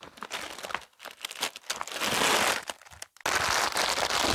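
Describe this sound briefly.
Plastic packets of braiding hair extensions crinkling and rustling as they are rummaged through, in about ten bursts of handling with short pauses between.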